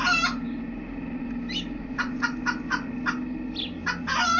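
Chickens clucking: a run of short clucks, about four a second, in the middle and a longer burst of cackling near the start and again near the end, over a steady low hum.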